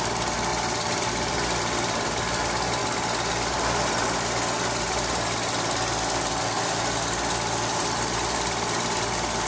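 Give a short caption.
Small motor of a miniature model engine running at a steady hum, turning a belt-driven toy paddy-threshing drum.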